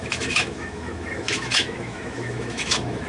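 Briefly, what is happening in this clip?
Chef's knife cutting through raw chicken breast and tapping on a plastic cutting board.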